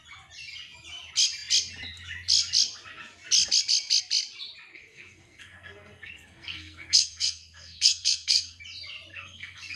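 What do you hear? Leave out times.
Plain prinia calling.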